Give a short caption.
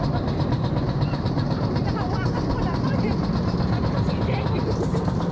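Roller coaster train climbing the lift hill: a steady mechanical rattle and clatter from the lift and the train's wheels on the track.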